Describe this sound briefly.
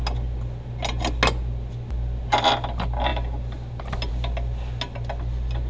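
Scattered metal clinks and clicks of tow-hitch bolts and washers being handled and started by hand, over a steady low hum.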